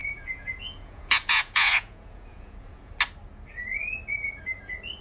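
White-rumped shama calling: soft, gliding whistled phrases near the start and again around four seconds in, broken by three loud harsh rasping calls about one and a half seconds in and one sharp click a little after three seconds.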